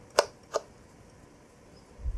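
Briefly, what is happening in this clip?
Screwdriver turning a small screw out of a plastic telephone handset: about five sharp, irregular clicks of the tip and screw.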